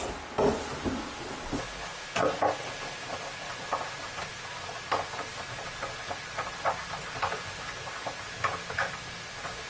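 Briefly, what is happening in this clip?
Hand screwdriver driving a screw into the unthreaded plastic top of a Moen faucet cartridge to hold the stem extender, the screw cutting its own way into the plastic.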